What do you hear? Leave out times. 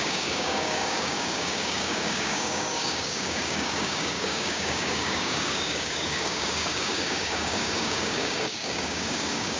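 Freight cars of a CSX manifest train rolling past at trackside: a steady rumble and clatter of steel wheels on the rails, with thin high-pitched wheel squeal coming and going.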